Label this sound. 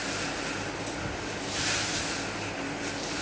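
twine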